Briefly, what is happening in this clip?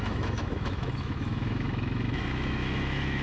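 ATV engine running as the quad is ridden, its note shifting up and down with the throttle.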